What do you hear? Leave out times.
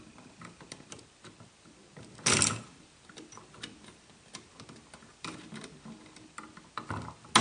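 Scattered small clicks, taps and rattles of a double light switch, its wires and a screwdriver and pliers being handled while terminal screws are loosened and wires moved, with several louder sharp clacks.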